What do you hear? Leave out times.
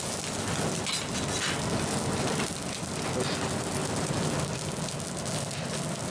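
Food frying in a hot pan, a steady dense sizzle and crackle, with scattered sharp clicks and clinks of utensils.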